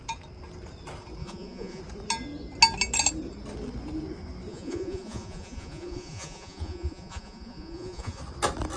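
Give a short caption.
Pigeons cooing.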